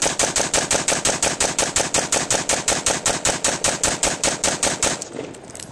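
DPMS AR-15 carbine fired in a fast, even string of semi-automatic shots, about seven a second, for roughly five and a half seconds, then stopping.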